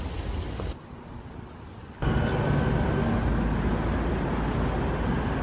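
Outdoor city ambience: a steady drone of distant traffic. It drops away for about a second at a cut, then returns louder and steady, with a low engine-like hum in it.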